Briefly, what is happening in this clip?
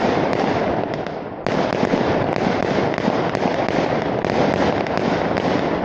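Fireworks display.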